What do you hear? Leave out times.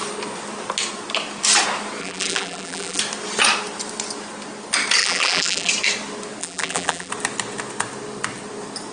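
Keys on a Dell XPS M1210 laptop keyboard clicking as they are pressed during boot, in scattered taps and short runs, over a faint steady hum.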